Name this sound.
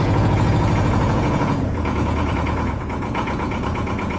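tractor engine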